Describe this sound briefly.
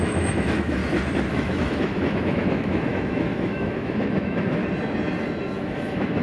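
A long BNSF freight train rolling steadily past at close range.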